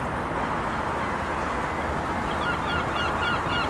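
Steady rushing background noise of the approaching train and the wet station, and from about two and a half seconds in a bird calling in a rapid string of short honking notes, about three a second.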